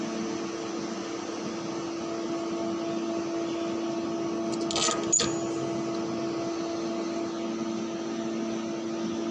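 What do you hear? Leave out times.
Steady electrical-machinery hum of an overhead crane and steel-mill plant heard from inside the crane's control cab, several steady tones at once.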